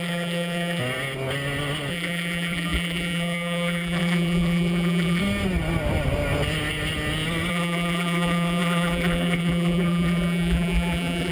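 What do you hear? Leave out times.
Swedetech HPV2 two-stroke kart engine at race pace, heard onboard: its pitch climbs steadily along each straight and drops sharply each time the driver lifts for a corner, several times over.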